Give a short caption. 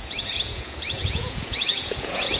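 Bird calls.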